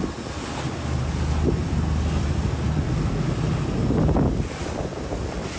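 Wind buffeting the microphone over the rush of the wake and the steady low drone of the tour boat's engine, heard on deck while the boat is underway. The wind and water grow louder about four seconds in.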